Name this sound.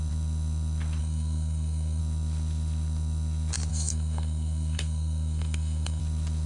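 mains hum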